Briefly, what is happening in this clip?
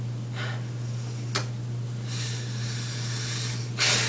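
A person breathing heavily.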